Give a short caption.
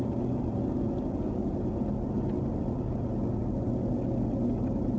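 Steady engine and tyre noise inside a truck's cab cruising on a snow-covered highway on Treadwright Warden retread tyres: a constant low drone.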